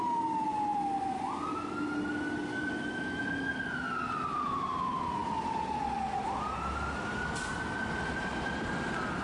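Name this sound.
fire engine siren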